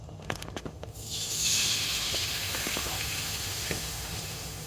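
Beaten egg-and-milk mixture poured into a hot oiled frying pan: after a few light clicks, a sudden sizzle sets in about a second in and slowly dies down as the liquid spreads.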